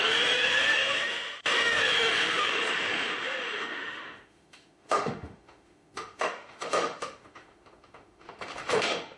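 Electric stand mixer running, beating a cream cheese filling in a steel bowl, its motor pitch rising and falling. It stops about four seconds in and is followed by a string of clacks and knocks as the mixer is handled.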